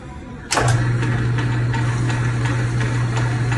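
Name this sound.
lathe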